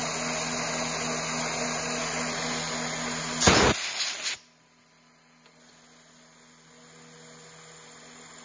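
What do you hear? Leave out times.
CNC knee mill cutting a metal plate.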